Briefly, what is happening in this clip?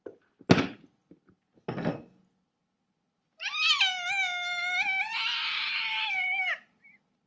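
Cat meowing.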